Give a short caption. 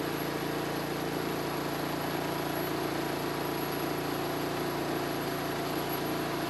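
Small gas engine of a Landworks compact wood chipper running steadily.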